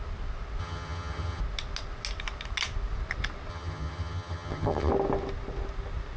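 Wooden toy train engines being handled: a quick run of small sharp clicks as their wheels and bodies knock together in the hands, then a brief squeak about five seconds in.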